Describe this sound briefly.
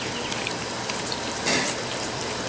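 Cat eating wet canned pâté cat food from a glass dish: soft, wet smacking and chewing clicks, scattered and irregular.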